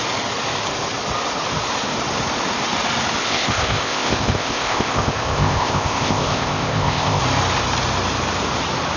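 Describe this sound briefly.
Water jetting from a sheared fire hydrant in a tall column: a steady rushing spray of water under full main pressure.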